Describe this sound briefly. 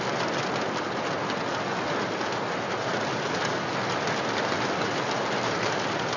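Steady rain falling, an even hiss with a fine patter of drops.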